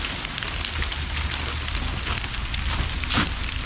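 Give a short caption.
Steady rain falling, a dense patter of many small drop ticks over a low, steady rumble.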